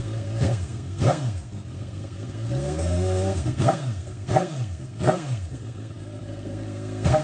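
Suzuki GSX-S1000's inline-four engine running with its exhaust end can removed, open pipe. It idles between short throttle blips: the revs rise and fall quickly about six times, with one slower, longer rev about three seconds in.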